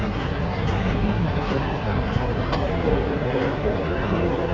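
Long, slow freight train of enclosed autorack cars rolling past, a steady wheel-on-rail noise with a few faint clicks. A faint whine comes in about two and a half seconds in and lasts a second or two.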